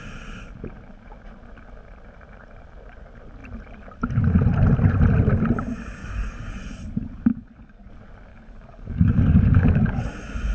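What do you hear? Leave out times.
A scuba diver breathing through a regulator underwater.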